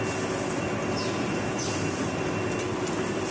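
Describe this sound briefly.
An A4 paper sheeter and ream-wrapping line running: a loud, steady mechanical clatter with a constant hum, and short high squeaks and clicks throughout.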